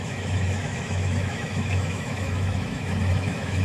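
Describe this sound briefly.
Kubota DC-70 rice combine harvester running as it cuts rice, its engine getting louder as it comes closer.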